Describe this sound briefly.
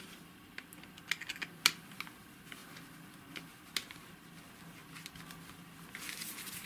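Pointed steel tool scraping and clicking against the metal of a servomotor's feedback potentiometer and housing as a small locking part is forced loose. Irregular sharp clicks and short scrapes.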